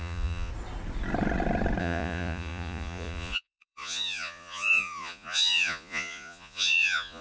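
A low rumble, then a young kitten meowing over and over: about eight short, high meows, each rising and falling in pitch, roughly twice a second.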